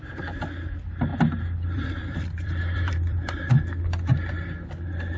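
Plastic knocks and clicks from a yellow RV adapter plug being handled and pushed into an AC outlet on a portable power station: three short knocks, the loudest about three and a half seconds in, over a faint steady low hum.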